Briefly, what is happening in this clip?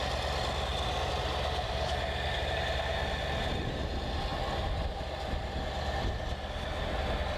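Ford F-350's 460 cubic-inch gasoline V8 idling, a steady low drone.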